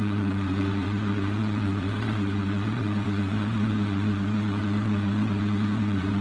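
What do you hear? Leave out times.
Bosch WAY32742 front-loading washing machine spinning its drum at a steady speed, the laundry pressed against the drum wall.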